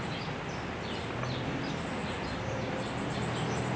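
Outdoor ambience in a pause with no speech: small birds chirping again and again over a steady background hum, with a low hum underneath that grows a little stronger about one and a half seconds in.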